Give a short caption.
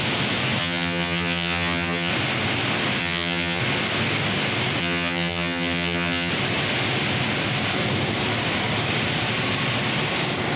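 A loud, steady rushing hiss with no speech or distinct events, starting abruptly.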